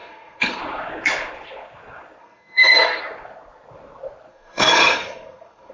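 Metal spoon clinking against a ceramic bowl while scooping shredded beef and gravy: four sharp clinks, the one near the middle ringing briefly, the loudest about four and a half seconds in.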